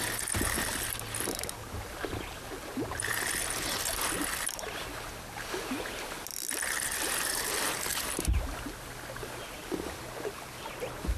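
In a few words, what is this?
fishing reel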